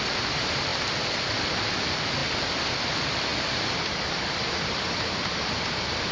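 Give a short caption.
Steady rushing of running water.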